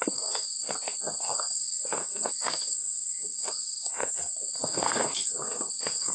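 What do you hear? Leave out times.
Steady high-pitched insect drone.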